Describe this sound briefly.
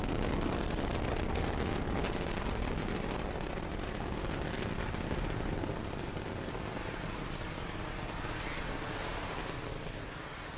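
Falcon 9 first stage's nine Merlin engines at full thrust during ascent.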